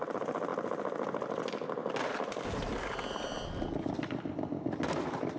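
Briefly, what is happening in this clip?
Skateboard wheels rolling and grinding along concrete ledges, a steady rough rolling noise broken by sharp clacks of the board.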